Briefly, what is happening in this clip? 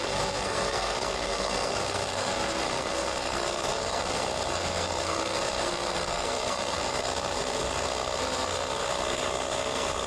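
Meltec portable air compressor running steadily as it pumps up a newly fitted winter tyre, its gauge at about 200 kPa.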